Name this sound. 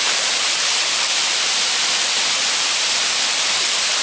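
waterfall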